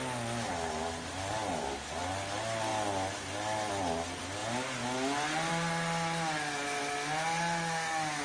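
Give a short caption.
Gasoline chainsaw cutting a log lengthwise, its engine pitch rising and falling over and over as the chain digs into the wood and eases off.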